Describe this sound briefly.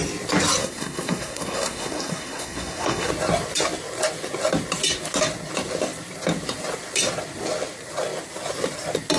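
A steel ladle stirring and scraping gram flour as it fries in oil in a metal pot, with frequent clinks of the ladle against the pot over a light sizzle, as the besan is roasted to dark brown.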